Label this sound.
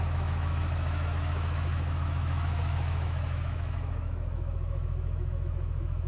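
truck engine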